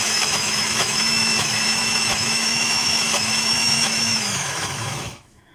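Countertop blender motor running steadily at high speed, grinding gingerbread into crumbs. About four seconds in it is switched off and its whine falls in pitch as it winds down to a stop.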